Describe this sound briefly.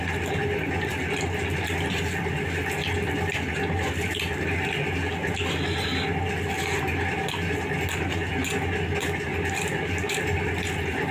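A person eating bhuna khichuri with his hand: frequent short wet clicks of chewing and lip-smacking, over a steady low hum.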